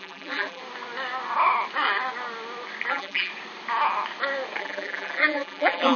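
Newborn Chihuahua puppy crying, a string of short pitched cries one after another, played back from a video on a tablet.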